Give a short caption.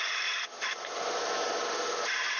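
Central Machinery bench belt sander grinding a small brass fitting held against the moving belt, rounding off its hex corners.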